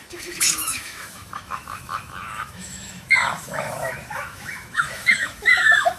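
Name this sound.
puppy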